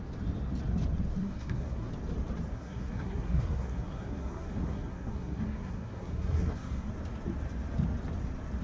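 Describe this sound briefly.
Wind rumbling over the microphone on an open boat deck, a low, uneven rumble that rises and falls.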